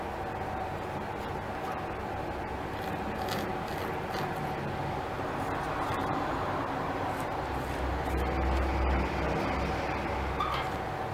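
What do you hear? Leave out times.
A steady mechanical hum with several held tones.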